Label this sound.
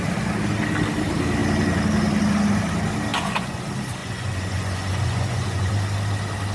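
vehicle engine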